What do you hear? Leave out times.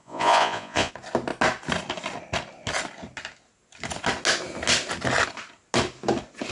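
Plastic DVD cases being handled and set down on one another on a wooden table.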